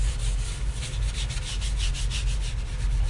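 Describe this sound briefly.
Rapid back-and-forth rubbing strokes on a copper plate, polishing its surface.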